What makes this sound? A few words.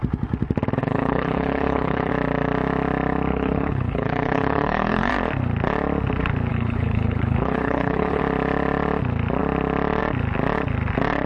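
dirt bike engine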